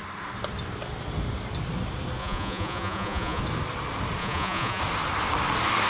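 Cars accelerating away with a deep exhaust rumble and a few sharp pops. Near the end a BMW 1 Series hatchback approaches and drives close past, its engine and tyre noise swelling.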